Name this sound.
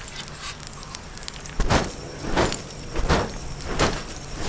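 charcoal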